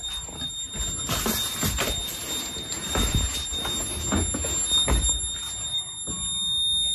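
Notifier NFS2-640 fire alarm control panel's built-in piezo sounder giving one steady high-pitched tone: the panel is in alarm, with the releasing system in pre-discharge. Several dull knocks sound under it.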